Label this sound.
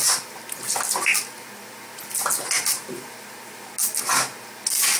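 squirt bottle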